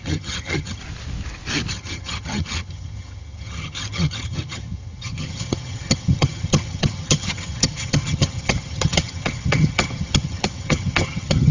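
A folding pruning saw cutting through an oak branch in soft, repeated strokes, then, about five seconds in, a Gerber Gator pack hatchet striking down along the upright oak stick to shape it, sharp wooden knocks about three a second.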